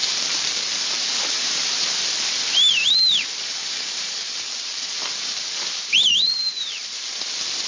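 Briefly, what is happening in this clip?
Steady rain falling, a constant hiss.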